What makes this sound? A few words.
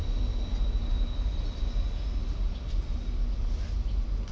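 cough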